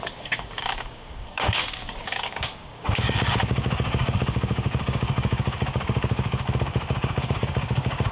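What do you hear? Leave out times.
A 2011 Honda CRF250R's single-cylinder four-stroke engine being kick-started for the first time after a top-end rebuild. A few knocks of the kick-starter come first.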